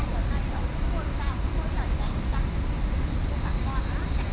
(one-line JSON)
{"title": "Taipei Botanical Garden - Chat", "date": "2013-09-13 17:19:00", "description": "Group chat between foreign caregivers, Sony Pcm D50+ Soundman OKM II", "latitude": "25.03", "longitude": "121.51", "altitude": "17", "timezone": "Asia/Taipei"}